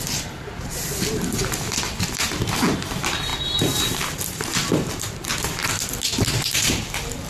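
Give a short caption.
Packing tape and a plastic label sleeve being peeled and ripped off a taped cardboard parcel.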